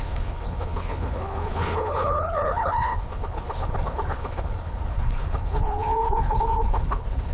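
Domestic hens calling from the coop: a drawn-out call, slightly rising in pitch, about a second in, and a second, steadier call around five to six seconds in.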